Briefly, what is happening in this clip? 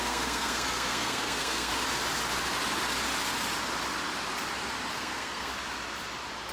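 A car passing by on a wet street.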